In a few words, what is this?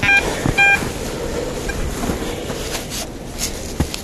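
metal detector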